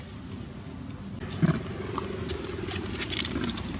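Footsteps crunching on dry leaves scattered over dirt ground, a rapid crackling that starts after a single knock about halfway through. A low steady hum runs underneath.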